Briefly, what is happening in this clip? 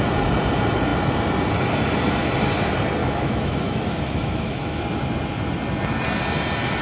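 Homemade bucket forge running at full heat, a steady rushing roar of fire and air with faint steady tones in it, while it melts a crucible of aluminum.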